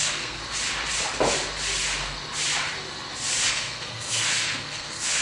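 Repeated swishing strokes of a long-handled floor-cleaning tool working soapy water over a wet tiled floor, under a second apart, with a single knock about a second in.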